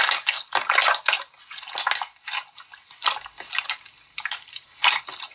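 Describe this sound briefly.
Translucent purple slime being pressed, kneaded and stretched by hand, giving many small clicks and pops in quick clusters.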